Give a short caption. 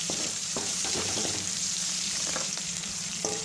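Sliced onions and green chillies sizzling in hot mustard oil in a kadai, with scattered clicks and scrapes from stirring now and then; the onions are being fried lightly, not browned.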